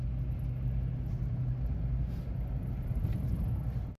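Steady low rumble of a vehicle's engine and tyres heard from inside the cabin while driving on a paved road. The sound drops out for a split second near the end.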